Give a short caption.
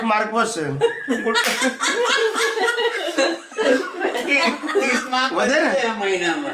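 A man talking.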